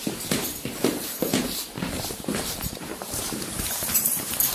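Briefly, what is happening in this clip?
Footsteps of two people going down stairs and walking across a hard floor.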